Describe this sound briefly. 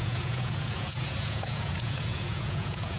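Steady low outdoor rumble with an even background hiss, and a few faint high ticks scattered through it.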